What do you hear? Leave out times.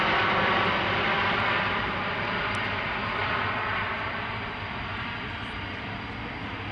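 Engines of a large Airbus aircraft flying a display pass.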